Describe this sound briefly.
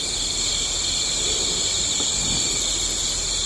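A night chorus of crickets and other autumn insects: steady, shrill trilling at several pitches at once, unbroken throughout.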